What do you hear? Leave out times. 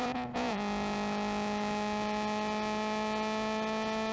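Subaru BRZ race car's 2.0-litre flat-four, with aftermarket header and cat-back exhaust, heard from inside the cabin at full throttle.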